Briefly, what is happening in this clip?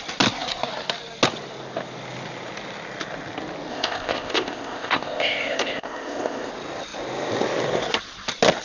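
Skateboards rolling on concrete, with many sharp clacks scattered throughout as boards pop, land and slap down on the ground.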